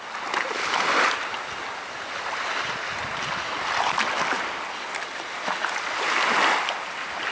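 Small waves of the calm Baltic Sea lapping gently on a sandy shore, a soft wash that swells and eases about every two to three seconds.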